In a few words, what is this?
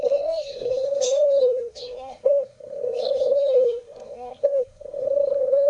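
dove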